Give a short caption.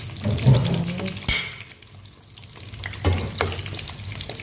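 Sausages sizzling in hot oil in a frying pan, with scattered crackles and the clicks of a perforated metal skimmer turning them in the pan.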